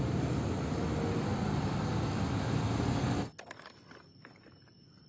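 A fuel tanker truck on the road, its diesel engine running under loud, even road noise, cut off sharply about three seconds in. Then faint small clicks and water sounds as toys are handled in shallow muddy water.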